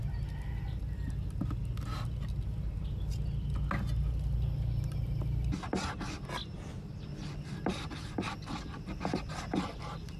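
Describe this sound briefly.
A cleaver chopping raw pork on a wooden cutting board.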